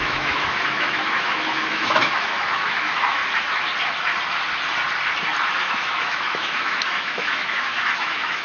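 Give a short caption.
Steady sizzling hiss of hot oil in a street-stall deep fryer.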